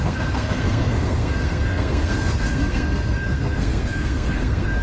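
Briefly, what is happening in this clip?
A long double-stack intermodal container train rolling steadily past: steel wheels on rail give a loud, steady low rumble with a rhythmic clickety-clack as each well car's trucks pass, and a steady high-pitched tone rides above it.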